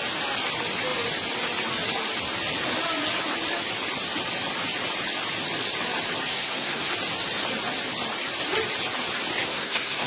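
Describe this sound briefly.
Steady rushing of flowing muddy floodwater, with rain falling on the water's surface.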